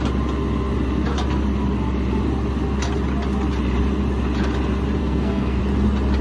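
Caterpillar 416F backhoe loader's diesel engine running steadily while the backhoe arm digs, with a few light clicks over the hum.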